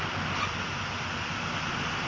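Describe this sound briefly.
KSRTC bus's diesel engine running with road noise as the bus drives, heard from on board.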